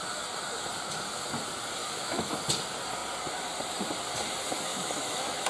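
Steam locomotive hauling goods wagons slowly towards the listener: a steady rushing background with irregular sharp clanks and clicks from the train, most of them in the second half.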